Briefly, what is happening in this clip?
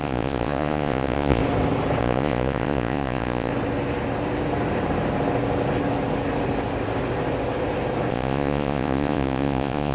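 Domestic cat purring as it kneads.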